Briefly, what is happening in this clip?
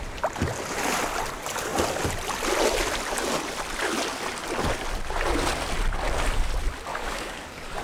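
Irregular water splashing and sloshing, in uneven surges.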